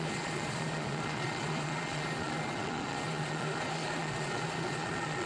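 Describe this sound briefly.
Airbus A319 jet airliner taxiing, its jet engines running steadily with a constant whine over a broad rush of noise.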